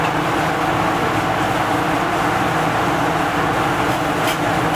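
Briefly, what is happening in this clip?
Steady roar of a commercial gas wok burner at high flame, together with the hum of the kitchen's exhaust hood fan.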